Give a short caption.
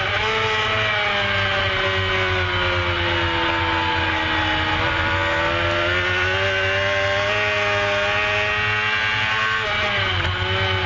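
Onboard sound of a carburetted Honda CBR600 F4 four-cylinder race bike running hard on track, its engine note sweeping down and up with the corners as the rider brakes, downshifts and drives out again.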